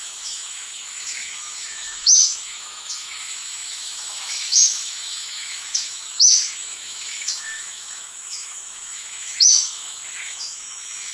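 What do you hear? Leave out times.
Forest ambience: a steady high-pitched insect drone.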